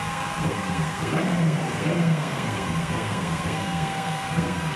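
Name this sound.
motorcycle engine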